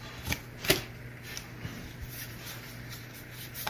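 Pokémon trading cards handled in the hand: a few soft clicks and slides of card on card in the first second, another near the end, over a faint steady low hum.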